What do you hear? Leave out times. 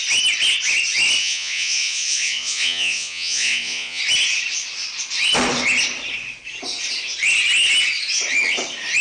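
Budgerigars chirping continuously in dense, overlapping calls.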